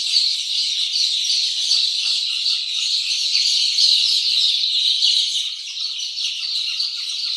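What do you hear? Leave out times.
A large flock of week-old Rhode Island Red chicks peeping continuously: a dense, high-pitched chorus of many overlapping cheeps.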